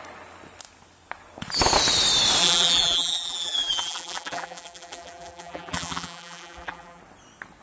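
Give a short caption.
Fireworks going off in a series of bursts with crackling.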